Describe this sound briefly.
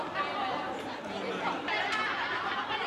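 Several people talking at once: the overlapping chatter of a small crowd in a large hall, with no single voice standing out.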